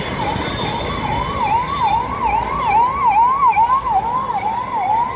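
A siren yelping, its pitch sweeping up and down quickly about three times a second, over the steady noise of a packed crowd.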